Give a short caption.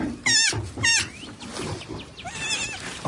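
Baby goat bleating in high, wavering cries: two longer bleats, two short ones.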